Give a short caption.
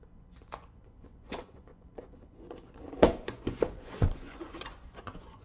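Cardboard laptop box being opened by hand: a small plastic cutter slitting the tape seal gives a few light clicks and scrapes.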